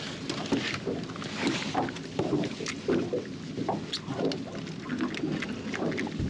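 A Japanese gurnard (houbou) flopping on a fibreglass boat deck: irregular slaps and knocks, about one a second, with short low croaking grunts from the fish in between.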